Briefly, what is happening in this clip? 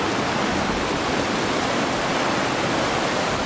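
Steady rush of a cascading mountain stream: an even, unbroken hiss of water.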